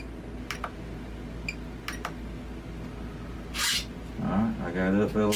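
A few faint, short clicks, then a brief rustle about three and a half seconds in, then a low, wordless hum of a man's voice near the end.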